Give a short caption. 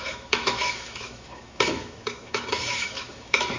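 Spoon scraping and clinking against the inside of a stainless steel stockpot as chopped onion is stirred in hot olive oil, in irregular strokes with a brief metallic ring, over a light sizzle of the onion sweating in the oil.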